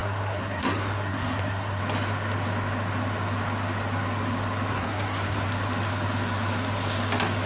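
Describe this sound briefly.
Chicken and vegetables sizzling in a nonstick frying pan while a plastic turner stirs them.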